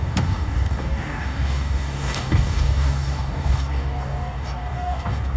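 A few sharp clicks and knocks over a steady low rumble, from someone climbing up into a small pop-up camper trailer through its canvas door.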